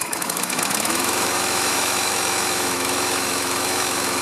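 Toro Recycler walk-behind mower's Briggs & Stratton engine starting: it fires at once, picks up speed over about the first second, and settles into a steady run.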